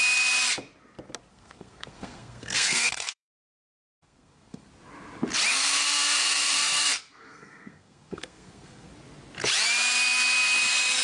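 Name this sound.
cordless drill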